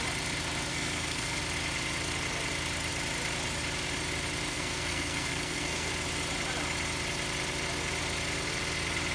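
Engine of a small trailer-mounted borehole drilling rig running steadily at an even speed.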